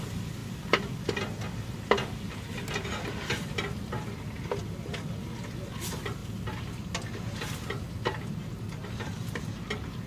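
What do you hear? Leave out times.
Ground beef frying in a stainless steel stockpot.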